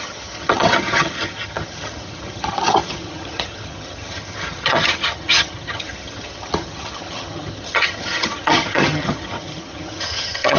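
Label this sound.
knocking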